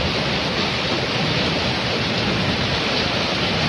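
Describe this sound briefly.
Heavy rain pouring steadily onto a flooded street and awning.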